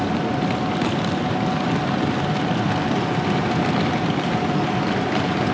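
Railway station platform ambience: a steady mechanical hum with a constant whine running through it, and a few light clicks.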